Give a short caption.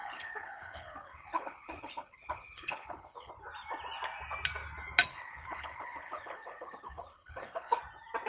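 Chickens clucking and calling again and again, with long drawn-out crowing calls from roosters coming in several spells, over scattered short clicks.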